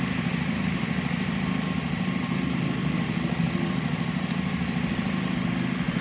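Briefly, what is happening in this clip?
Plastic side panel of a Yamaha NVX scooter being pressed into place.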